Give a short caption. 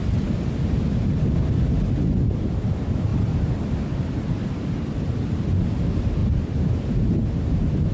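Hurricane wind blowing hard on the microphone as a constant low rumble, over heavy storm surf breaking and surging water washing up the beach.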